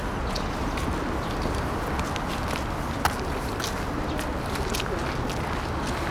Osaka Tennōji district, entrance to Shitennoji Temple - entrance to Shitennoji Temple
visitors passing, steps, conversations, bell in the distance